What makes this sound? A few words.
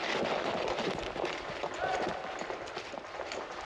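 airsoft gunfire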